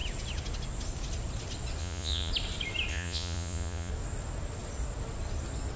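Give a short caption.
Nature ambience: a steady high insect drone.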